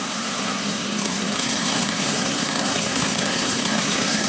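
1951 Farmall Cub's four-cylinder engine running steadily and smoothly just after starting, its note shifting lower near the end.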